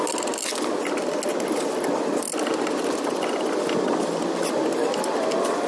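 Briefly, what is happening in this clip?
Metal clinks, knocks and scrapes from handling a Chevy Equinox rear brake caliper mounting bracket and its bolts while fitting it back over the rotor.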